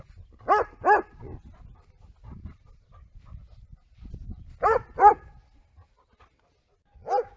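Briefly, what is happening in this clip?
Young German Shepherd barking at water being sprayed on it. The barks come first in a few pairs.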